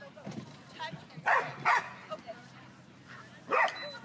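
Dog barking during an agility run: two sharp barks in quick succession about one and a half seconds in, then another near the end.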